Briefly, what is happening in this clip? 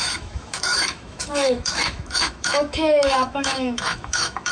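A wooden pestle (ghotna) grinding and rubbing soaked almonds in a stone dauri mortar, with irregular scraping and knocking strokes.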